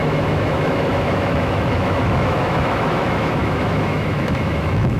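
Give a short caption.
Loud steady rumble and hiss of wind buffeting the camcorder's built-in microphone.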